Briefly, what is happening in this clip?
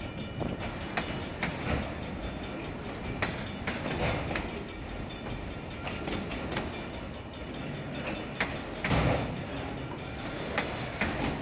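Loaded autorack freight cars rolling past on steel wheels.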